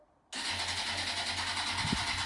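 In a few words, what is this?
motorcycle starter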